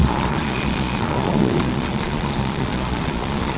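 Steady outdoor background noise from an outdoor ambience recording: a constant low rumble with hiss above it, the recording's machine noise.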